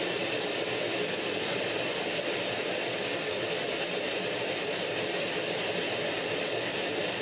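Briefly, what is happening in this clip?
MiG-15 jet fighter's centrifugal-flow turbojet running steadily in cruise flight, heard from inside the cockpit as an even rush of engine and air noise with a thin, steady high whine over it.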